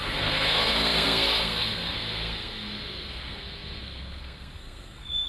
Garak-ro, Gimhae-si - In the corner of the road
In the corner of the road, Traffic Sound, Cold night
Gyeongsangnam-do, South Korea, 15 December 2014, ~20:00